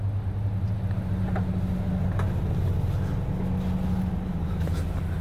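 2022 Mazda CX-5's power liftgate closing, with a few faint clicks, over the steady low hum of the SUV's idling engine.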